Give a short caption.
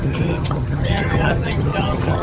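Fishing boat's engines running steadily under way, with wind buffeting the microphone and water rushing past the hull; voices call out over the noise.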